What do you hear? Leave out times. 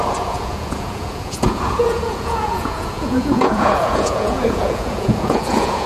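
Tennis balls being struck by a racket during ball-machine practice.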